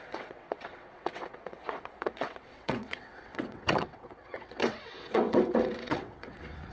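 A travel trailer's entry door being opened and climbed through, with a string of knocks and clicks from the door and from footsteps on its fold-out metal entry steps. The sharpest knocks come about two and a half, three and a half and four and a half seconds in.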